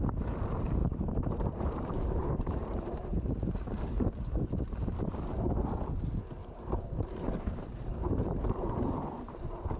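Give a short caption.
Mountain bike descending a dry, dusty dirt trail at speed: wind buffeting the microphone, tyres on dirt and the bike rattling and knocking over bumps.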